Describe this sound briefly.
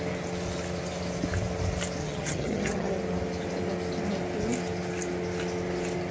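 A steady low hum from a running machine, with scattered small clicks and taps of a steel colander of raw shrimp being handled.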